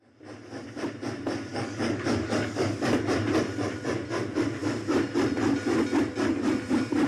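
Steam train running, with a steady rhythmic chuffing that fades in just after the start.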